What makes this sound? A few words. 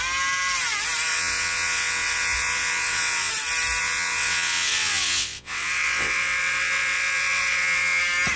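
toy motor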